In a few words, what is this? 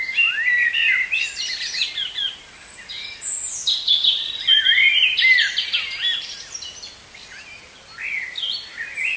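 bird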